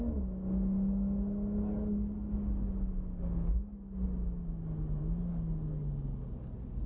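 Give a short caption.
Toyota Supra A90's turbocharged 3.0-litre inline-six driven hard on track.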